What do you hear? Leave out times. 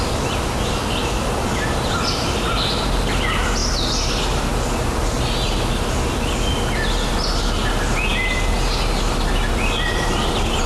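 Several birds chirping and singing in quick, short calls throughout, over a steady low hum.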